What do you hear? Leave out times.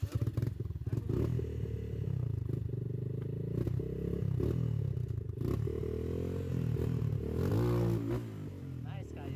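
Enduro dirt bike engine revving hard under load on a steep rocky climb, the revs rising and falling again and again as the throttle is worked.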